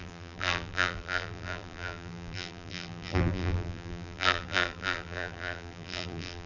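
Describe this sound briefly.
A woman's short, sharp breaths puffed in and out in quick sets of about five, the counted breathing of the Pilates hundreds exercise.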